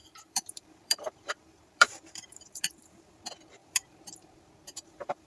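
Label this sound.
knife on dish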